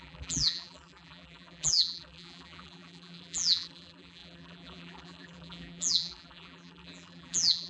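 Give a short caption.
Female white-eye (pleci) calling.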